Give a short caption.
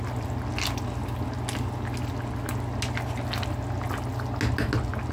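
Chicken broth simmering in a stainless steel pot over a steady low hum, with faint crackling bubbles.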